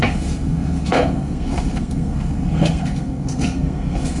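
Small parts being handled and set down on a table: scattered clicks and light knocks, the loudest about a second in. A steady low hum runs underneath.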